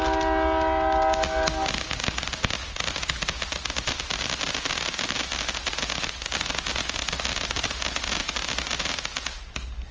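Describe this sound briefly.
Firework fountain burning.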